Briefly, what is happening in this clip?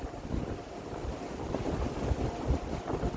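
Strong gusty wind buffeting the microphone with a heavy low rumble.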